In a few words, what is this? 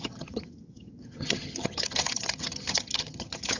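plastic wrapper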